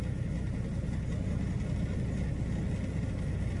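Steady low drone of a truck's engine and tyres heard inside the cab while cruising at highway speed.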